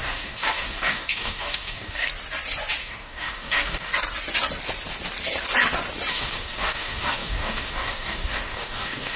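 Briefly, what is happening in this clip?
Footsteps crunching irregularly over broken brick and rubble, with a dog whimpering.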